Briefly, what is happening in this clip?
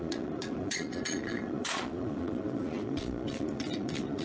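Hand hammer striking steel letter stamps into red-hot steel on an anvil.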